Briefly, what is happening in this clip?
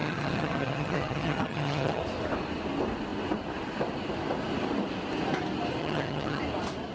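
Boarding ambience in a jet bridge: a steady rumble and clatter of people walking toward the aircraft door, with a murmur of voices.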